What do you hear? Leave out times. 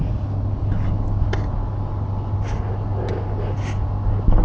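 Screwdriver scraping and clicking on the mounting screw of an air conditioner outdoor unit's fan capacitor as it is undone.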